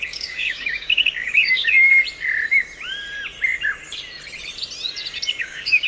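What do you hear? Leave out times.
Small songbirds singing and chirping in quick, varied phrases, in several bouts with short lulls between.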